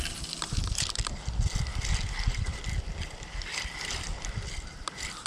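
Wind rumbling and buffeting on the microphone as a rod and reel are handled and worked, with a few sharp clicks. A faint, thin steady tone runs through the middle.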